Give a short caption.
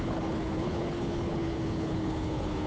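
Straight-piped BMW S1000RR inline-four engine running hard at highway speed, under a heavy rush of wind noise. Its pitch holds steady.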